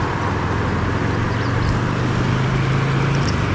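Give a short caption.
Steady rush of a shallow river running over rocks, with a low steady hum underneath and a few faint ticks.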